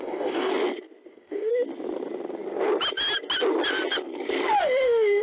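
Mexican gray wolf mother snarling at her pups in several harsh bursts, with short high yelps from the pups mixed in around the middle: warning snarls as she sets the rules in the den. Near the end a pup gives a long wavering whine that slides down in pitch.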